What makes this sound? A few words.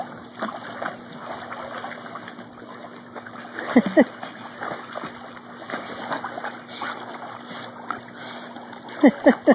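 dog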